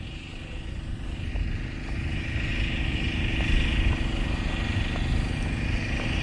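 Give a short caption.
A motor vehicle engine running steadily with a low, even hum.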